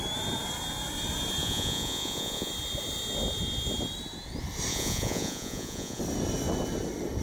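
High whistling whine of a 70 mm electric ducted fan fitted with a whistle modification, powering an RC Eurofighter park jet in flight. The whine holds steady, then climbs sharply in pitch about four seconds in as the jet passes.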